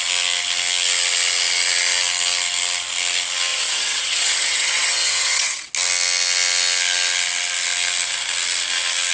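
Handheld electric dreadlock machine buzzing steadily as its hook needle locks a customer's hair at the roots. It cuts out for an instant about five and a half seconds in, then runs on.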